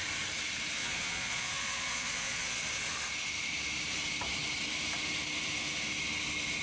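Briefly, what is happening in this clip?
Large sawmill band saw running and ripping a timber plank lengthwise.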